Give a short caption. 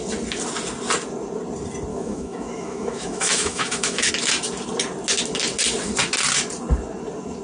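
Snowflake stickers being peeled off their plastic backing sheet and pressed onto a glass bottle.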